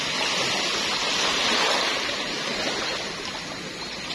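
Small waves lapping at the shoreline, a steady wash of water, with a single sharp click near the end.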